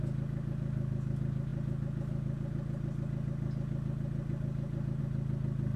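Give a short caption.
2012 Abarth 500C's 1.4-litre turbocharged four-cylinder idling through an Akrapovic exhaust after a cold start.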